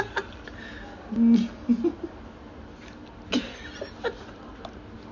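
A woman giggling in a few short bursts about one to two seconds in, then a sharp click and a couple of lighter ticks, over a faint steady hum.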